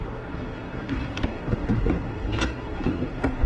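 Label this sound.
hand tools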